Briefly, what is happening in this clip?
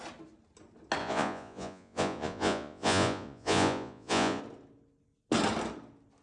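A rusty spot-welded steel plate from a Toyota Hilux cab being worked off with hand tools after its spot welds were drilled out.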